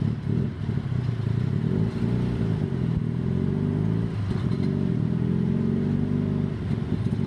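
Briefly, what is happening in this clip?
Tuk tuk's small engine heard from inside the open passenger cab, running loud and steady. Its pitch rises and falls again and again as it speeds up and eases off in stop-and-go traffic.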